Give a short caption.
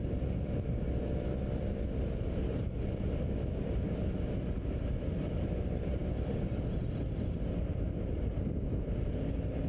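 BMW F800GS parallel-twin engine running steadily under way, heard through a helmet-mounted camera with wind rushing over it.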